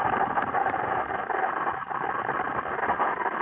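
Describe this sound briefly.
Steady whirring underwater noise picked up by a submerged camera, with a few faint clicks now and then.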